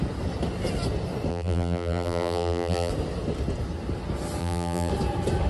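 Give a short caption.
NJ Transit commuter train of multilevel coaches approaching and passing close by.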